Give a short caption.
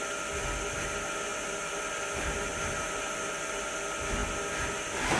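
A Taksan TTC630 CNC lathe running under power.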